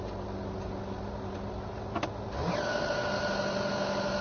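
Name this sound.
drilling rig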